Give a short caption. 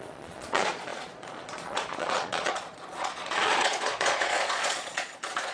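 A figure's cardboard box and packaging being handled and crinkled as the figure is worked out.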